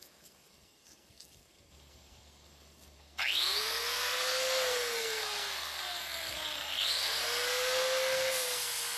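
An angle grinder starts about three seconds in and grinds old paint off wooden boards. Its whine sags as it is pressed into the wood, jumps back up about six and a half seconds in when eased off, and sags again under load.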